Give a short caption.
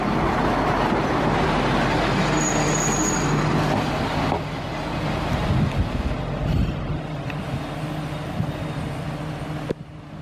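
JR Shikoku 1000 series diesel railcar arriving: its engine and wheels on the rails grow steadily louder as it approaches and runs in alongside the platform, with a steady low engine hum underneath.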